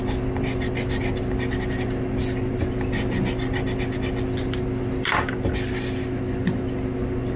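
Pencil scratching across a wooden board in many short strokes as lines are drawn, with one sharper knock about five seconds in. A steady low hum runs underneath.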